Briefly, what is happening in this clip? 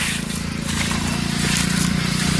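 Hands squishing and kneading minced beef with chopped green chilies on a steel tray, giving soft wet squelches. Under it runs a low steady motor drone.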